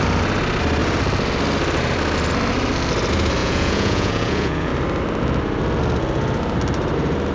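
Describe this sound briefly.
Automatic car wash heard from inside the car's cabin: a steady rumble and wash of water jets and machinery against the body.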